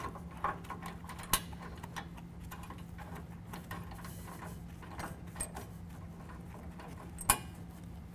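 Light, irregular metallic clicks and taps of a washer, lock washer and nut being fitted by hand onto a bolt through a steel bumper bracket inside the truck frame, with a sharper knock about one and a half seconds in and another near the end. A faint steady hum runs underneath.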